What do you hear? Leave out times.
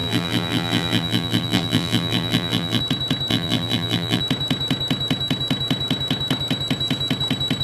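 A 4-inch JBL midrange speaker driven hard by a test signal.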